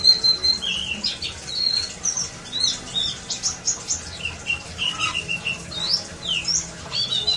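Caged white-eye (pleci) singing a busy run of short high chirps and quick gliding whistles, over a faint steady patter of water.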